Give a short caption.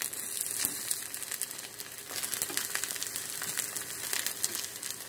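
An egg-white omelet with chopped vegetables sizzling in a pan, a steady frying hiss. Short clicks and scrapes come from a fork stirring the egg yolks across the pan.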